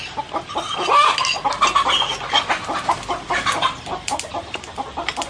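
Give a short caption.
Chickens clucking.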